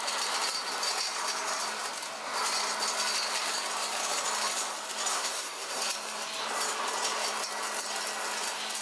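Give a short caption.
Toro Ultra Blower/Vac electric leaf vacuum running steadily in vacuum mode, a constant motor hum under a rushing of air, sucking up a pile of leaves and street debris. Many small clicks and rattles come through as the debris is drawn through its metal impeller.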